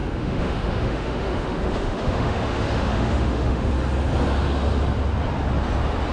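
Wind rumbling on the camera microphone over street traffic noise, the low rumble swelling in the middle.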